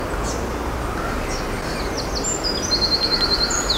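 A small songbird singing a quick run of high notes with a rapid trill in the middle, beginning about one and a half seconds in, over steady low outdoor background noise.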